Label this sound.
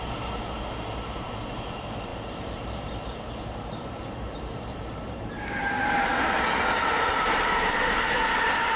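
freight train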